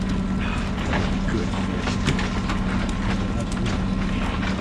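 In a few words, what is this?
fishing gear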